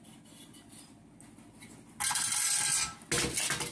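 A heavy metal clutch pressure plate is dragged across a concrete floor. A rough scrape starts about two seconds in, then there is a clank, then more scraping of metal on concrete.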